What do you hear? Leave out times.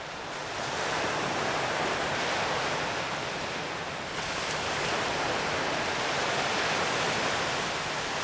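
Waves washing onto a sandy beach.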